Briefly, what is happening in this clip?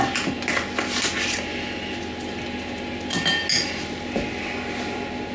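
Metal spoon clinking and scraping against a foil tray and a ceramic bowl as crumble is served out, in three short bunches of clinks.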